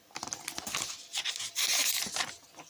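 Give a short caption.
Paper pages of a LEGO instruction booklet being turned and handled.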